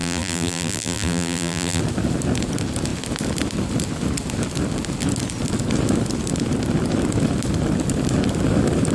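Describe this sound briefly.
Campfire of dry sticks and logs burning, the flames making a steady low rush with frequent sharp crackles and pops of the wood.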